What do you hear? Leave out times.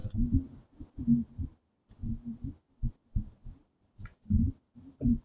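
Hands handling and folding sheets of paper: a few brief paper rustles.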